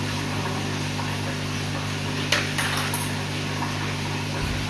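A steady low mechanical hum, with a few short clicks and rustles about two and a half seconds in and again near the end.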